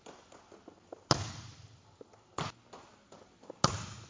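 Volleyballs striking a hard gym floor and being hit, three sharp thuds over a few seconds, each with the echo of a large gym hall.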